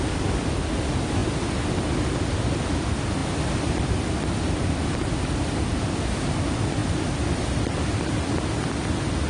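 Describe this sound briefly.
Flash-flood torrent of muddy water rushing through a rocky wadi: a loud, steady, unbroken rush of water.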